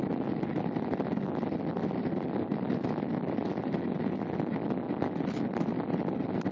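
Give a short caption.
Steady loud noise inside the cabin of a jet airliner during its takeoff roll, the engines at takeoff power.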